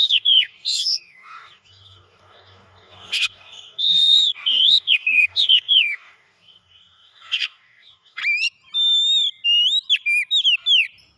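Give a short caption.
Oriental magpie-robin (kacer) singing.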